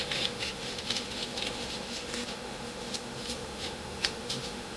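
An old foam fried-egg squishy toy being squeezed by hand, giving faint, quick little crackles and squelches, a watery sound from its foam, which has gone full of bubbles with age.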